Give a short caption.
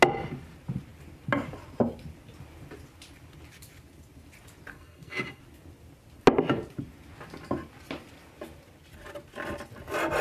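A kitchen knife chopping fresh herbs on a wooden cutting board, heard as repeated irregular knocks of the blade on the wood.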